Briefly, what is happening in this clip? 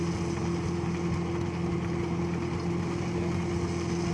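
An engine powering an old circular sawmill, running steadily at a constant speed with an even hum. No saw cut is heard.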